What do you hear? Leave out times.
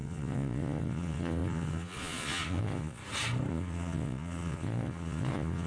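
Scania 164L 480's 16-litre V8 diesel running through an open exhaust pipe with no silencer, revved up and held several times, its pitch dropping away and climbing again.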